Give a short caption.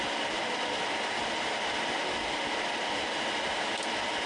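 Steady whir of cooling fans with a faint steady hum tone.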